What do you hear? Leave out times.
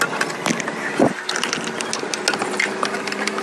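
Light clicks and taps of a plastic motorcycle body panel being handled and fitted against the fuel tank, over a faint steady hum.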